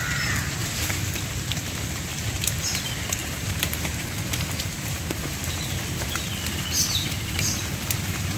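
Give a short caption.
Steady rain falling on wet leaves, with many small drips ticking and birds calling several times.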